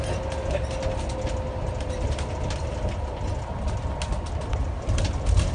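Cabin of a 2018 Blue Bird electric school bus on the move: a steady low road rumble with a faint steady whine, and frequent light rattles and clicks from the bus body. The rumble grows louder near the end.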